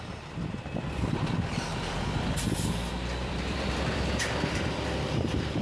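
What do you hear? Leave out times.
Mack E7 12.0-litre inline-six turbo diesel of a 1998 Mack CH613 flatbed truck, running as the truck drives away across gravel.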